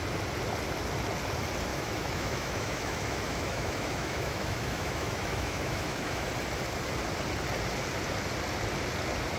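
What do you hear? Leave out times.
Rushing water of a mountain spring, a steady even rush.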